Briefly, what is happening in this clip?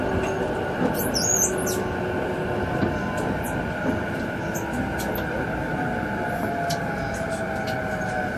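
Running noise heard inside a JR East E233-7000 series motor car: steady rumble of wheels on rail with scattered clicks.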